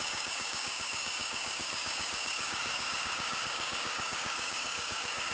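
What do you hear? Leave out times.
Small clicks and taps of handling.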